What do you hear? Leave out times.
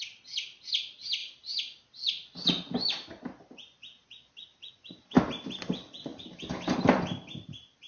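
Newly hatched Ayam Cemani chicks peeping.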